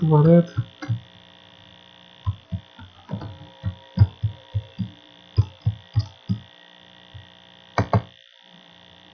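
Computer keyboard keys tapped in a quick, uneven run of about a dozen strokes while a password is typed, then two more taps about seven and a half seconds in, over a steady electrical mains hum.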